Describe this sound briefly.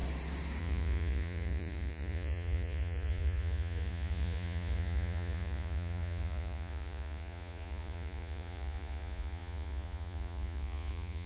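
Diesel engine of a heavily loaded sugarcane truck labouring up a steep grade, a steady low drone that grows louder as the truck draws near.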